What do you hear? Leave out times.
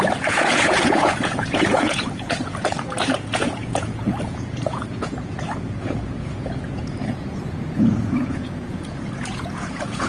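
A dog wading and splashing in shallow lake water, with irregular splashes and sloshing.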